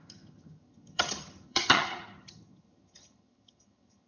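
A person sniffing twice at a small essential oil bottle held close to the microphone, about a second in and again just before two seconds, followed by a few faint clicks of handling.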